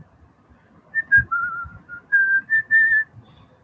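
A man whistling softly to himself: a short string of held notes stepping up and down in pitch, starting about a second in.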